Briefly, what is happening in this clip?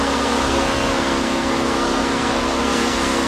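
Steady hum of a running electric fan: an even, unchanging tone over a soft rushing noise.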